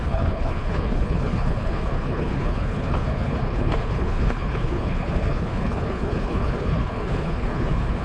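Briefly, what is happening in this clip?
Steady low rumble inside the cabin of an Airbus A380 rolling on the ground after landing: engines at idle and wheels on the taxiway, with a few faint clicks.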